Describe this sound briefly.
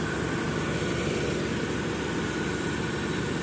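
Heavy diesel engine idling steadily with an even low throb.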